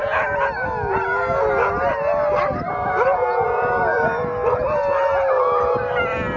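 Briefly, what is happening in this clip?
A harnessed team of sled huskies howling and yelping together, many voices wavering over one another: the eager din of sled dogs waiting to run.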